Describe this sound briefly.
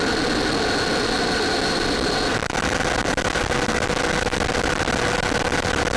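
Onboard sound of an RC model jet in flight: a steady motor whine over rushing air.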